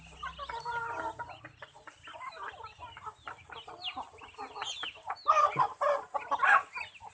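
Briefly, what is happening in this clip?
A flock of chickens clucking and calling while they peck at feed, many short overlapping calls.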